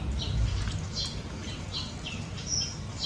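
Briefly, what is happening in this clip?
Baby macaque chewing and biting boiled corn on the cob.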